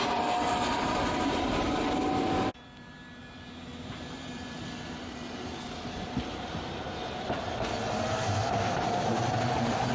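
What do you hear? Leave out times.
Hiroshima Electric Railway 700-series streetcar passing close by, its electric traction motors whining and rising in pitch, with clicks from the wheels on the rails.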